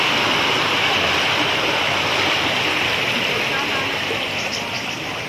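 Fast-flowing floodwater rushing and splashing, a steady hiss that eases off a little near the end.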